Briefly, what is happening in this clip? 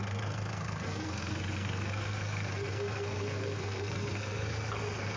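Kubota tractor's diesel engine running steadily.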